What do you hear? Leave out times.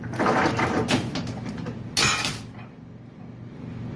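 Hand tools clanking and handling noises while a brake line is being taken off a rear brake caliper.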